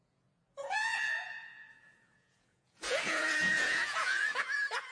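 Screaming: a sudden high-pitched cry about half a second in that fades away over about a second, then a loud, chaotic burst of screams from about two and a half seconds in.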